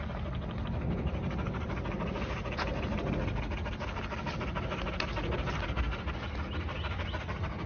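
Giant schnauzer panting rapidly and steadily with its mouth open, the quick, even breathing of a dog cooling down after exertion.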